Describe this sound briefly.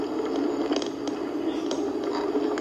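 Road and engine noise of a moving car, heard as a muffled steady rush through a computer's small speaker, with a few sharp clicks.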